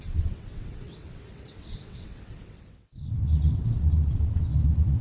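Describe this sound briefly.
Small birds chirping faintly in the open.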